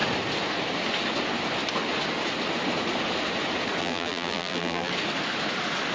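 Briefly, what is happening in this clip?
Heavy rain and hail pelting down in a steady loud rush, with a few sharper cracks of single hailstones striking.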